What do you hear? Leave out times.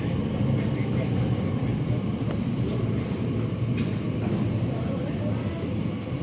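Elizabeth line Class 345 train running into an underground platform behind glass platform screen doors.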